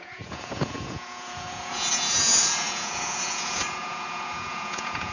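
Table saw with a thin-kerf blade running with a faint steady whine, cutting a kerf about 2 inches deep into the end of an English walnut board held in a tenoning jig. The cut is heard as a hissing rasp from about two seconds in until nearly four seconds in.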